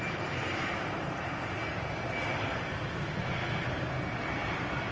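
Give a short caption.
Airliner engines running loud and steady, with a faint high whine above the roar.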